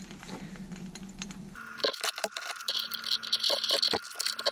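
An adjustable wrench and channel-lock pliers on a brass compression nut and fitting as the nut is snugged down. About two seconds in begins a string of irregular sharp metal clicks and scrapes.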